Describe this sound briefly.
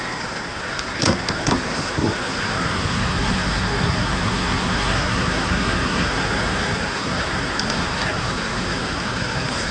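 Steady outdoor traffic noise with a few handling knocks and bumps.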